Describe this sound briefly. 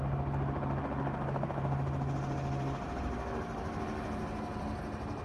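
Steady hum of aircraft machinery on an airport apron.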